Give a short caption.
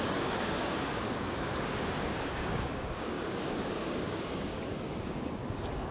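Steady rush of surf washing up a sandy beach, with wind on the microphone.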